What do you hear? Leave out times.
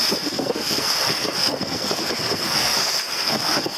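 Wind buffeting the microphone over the steady rush and splash of the bow wave along a sailboat's hull as it moves through the waves.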